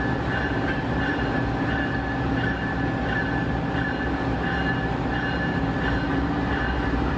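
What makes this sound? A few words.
diesel locomotive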